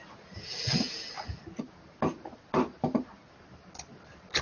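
A short breath close to the microphone, about a second long, then a handful of separate clicks from a computer keyboard.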